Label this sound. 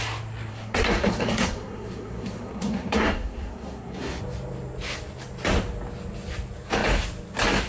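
knocking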